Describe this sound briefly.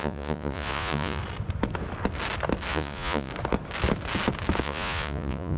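Many consumer fireworks going off at once: a dense, unbroken barrage of bangs and crackling.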